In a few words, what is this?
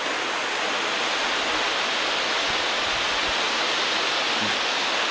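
hiss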